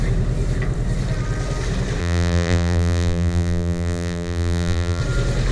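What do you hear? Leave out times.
Party boat's engine running with a steady low hum, wind buffeting the microphone and sea water washing along the hull.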